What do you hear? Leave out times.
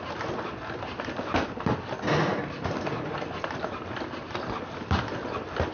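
Footfalls of the Mercury biped robot, an irregular clip-clop of knocks as its feet strike a floor mat in continuous recovery steps, the passive-ankle robot stepping to keep its balance.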